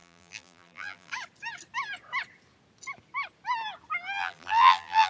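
A dog giving a quick run of high yips and whines, about three a second, loudest near the end: excited by a wild animal up on the mountain.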